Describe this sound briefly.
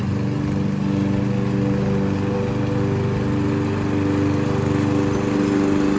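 Gasoline walk-behind push mower running steadily at a constant engine speed as it is pushed across the lawn, cutting grass.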